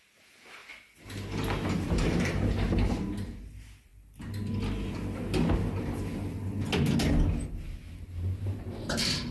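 Ayssa passenger lift running: a steady low motor hum starts about a second in and drops out briefly near the middle. Sliding doors and several sharp clicks and knocks from the lift's door and car gear sound over it.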